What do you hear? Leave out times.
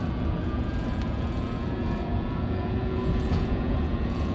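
London Underground S8 Stock train heard from inside the carriage as it pulls away and gathers speed.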